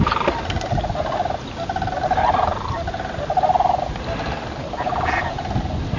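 Ducks quacking, a string of short, rapid calls repeated about once a second as a flock takes flight.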